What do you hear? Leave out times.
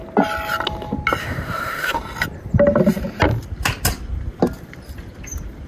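Kitchen knife scraping and tapping on a wooden cutting board as chopped garlic is pushed across it and into a wooden bowl.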